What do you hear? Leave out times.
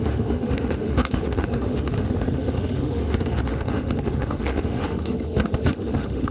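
Steady rushing wind and road noise on a bicycle-borne action camera's microphone, with the tyres hissing over wet tarmac and scattered small knocks from the bike.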